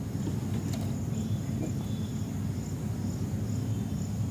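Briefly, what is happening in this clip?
Insects chirping in a steady, evenly pulsing high trill, over a low steady rumble.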